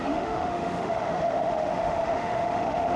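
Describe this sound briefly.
Cabin noise of an SMRT C151C metro train running at speed through the underground tunnel: a steady rumble of wheels on rail with a whine from the traction motors.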